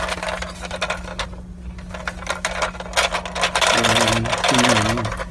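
Plastic-packaged action figures and a small plastic toy piece rattling, clicking and rustling as they are shifted about in a cardboard box, busiest and loudest from about three to five seconds in.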